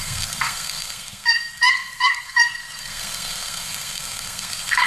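Turkey yelping: a run of four loud, evenly spaced yelps about one and a half seconds in, with shorter single notes at the start and near the end.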